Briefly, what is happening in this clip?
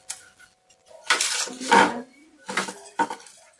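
A string of separate knocks and clatters, as of objects being handled or set down in a small room, some with a short ring.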